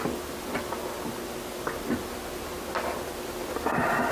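Light clicks and taps of test leads and bench equipment being handled on a workbench, a few scattered clicks spread over the seconds, then a brief rustle of handling about four seconds in.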